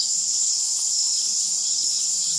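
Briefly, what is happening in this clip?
Steady high-pitched chorus of insects.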